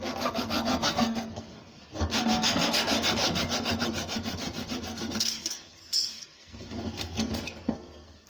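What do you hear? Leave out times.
Corrugated plastic sink waste hose being sawn through to length: a fast rasping in two spells.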